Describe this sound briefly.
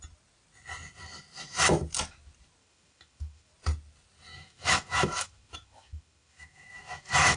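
Knife slicing lengthwise through a raw carrot on a wooden cutting board.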